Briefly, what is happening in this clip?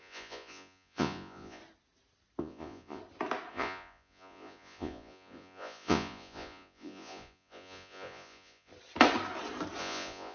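Handling noises from a toiletry pouch and its fabric dust bag.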